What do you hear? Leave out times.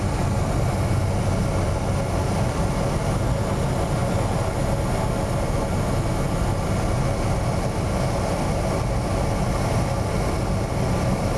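Cessna 208 Caravan's PT6A turboprop engine and propeller droning steadily in flight, heard from inside the cockpit.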